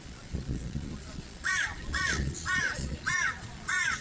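A bird calling five times in a quick, even series, about two short calls a second, starting a little before halfway.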